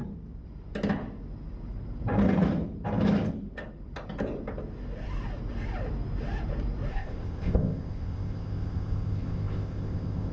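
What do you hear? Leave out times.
Cargo straps being worked on a flatbed trailer loaded with pipe.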